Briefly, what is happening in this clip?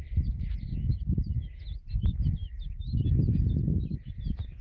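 Small birds singing across an open field in short, high, repeated phrases.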